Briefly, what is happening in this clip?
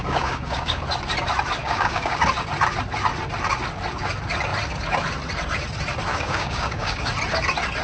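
A razor blade scraping down cured Zpoxy resin on a fiberglass-cloth-covered model airplane fuselage, in quick, rapid strokes that shave the resin smooth.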